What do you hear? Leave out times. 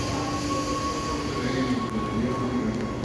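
Metro train pulling into the station and braking alongside the platform, its wheels and brakes giving a steady squealing whine that sags slightly in pitch.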